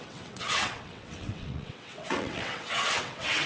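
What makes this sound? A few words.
trowel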